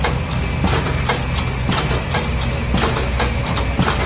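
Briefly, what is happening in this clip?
Heavy construction machinery engine running steadily, with a rapid, irregular knocking clatter throughout.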